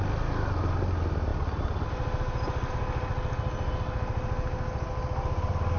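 KTM Duke 390's single-cylinder engine running at low speed as the motorcycle rolls in, settling into an even, pulsing idle about two seconds in.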